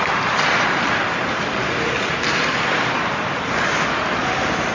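Steady ice-rink noise during a hockey game: skates scraping the ice, with a couple of sharp clicks from sticks or the puck.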